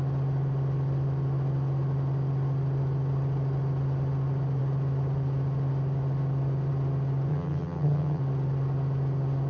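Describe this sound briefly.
Helicopter in flight, heard from inside the cabin: a loud, steady drone with a strong low hum that holds level throughout.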